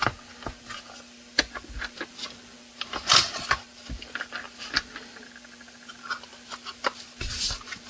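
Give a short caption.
Workbench handling sounds: clicks and knocks of a kydex holster shell and small screws and posts being picked up and set down.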